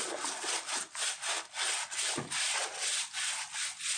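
Rhythmic scrubbing of a wet plastic part by hand, about four to five quick rubbing strokes a second.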